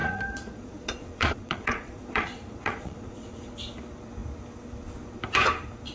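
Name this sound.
knife chopping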